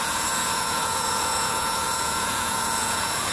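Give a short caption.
Blade 230S V2 electric RC helicopter in flight, its brushless motor and rotors making a steady whine as it comes in to land.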